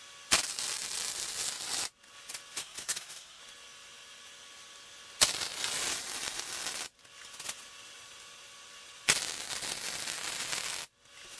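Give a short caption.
Wire-feed MIG welder arc crackling as fish plates are welded onto steel angle-iron frame rails.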